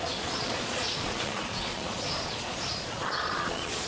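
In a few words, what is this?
crow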